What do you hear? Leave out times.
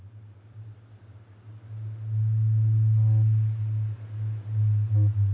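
Ocean ambience: a deep, steady rumble under a soft hiss like distant surf.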